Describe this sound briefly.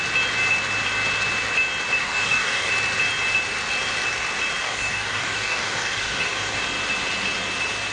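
O-gauge three-rail model coal train of hopper cars rolling past.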